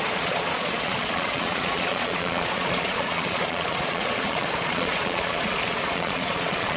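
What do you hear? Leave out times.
Gentle forest stream flowing steadily, an even, unbroken trickling rush of water.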